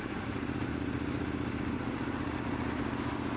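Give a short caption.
Triumph Scrambler 1200 XC's 1200 cc parallel-twin engine, heard from the rider's seat while riding in city traffic.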